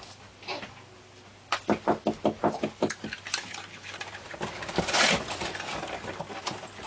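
A quick run of sharp knocks about one and a half seconds in, then the top flaps of a large cardboard bike box being pulled open, with cardboard scraping and rustling, loudest about four and a half seconds in.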